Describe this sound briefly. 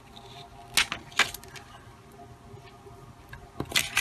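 Irregular sharp clicks and crackles of a clear plastic sheet of stick-on gems being handled as the gems are peeled off it.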